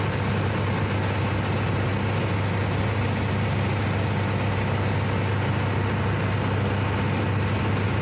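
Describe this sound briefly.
Passenger launch's engine running steadily at cruising speed, a loud low drone over the rush of water along the hull.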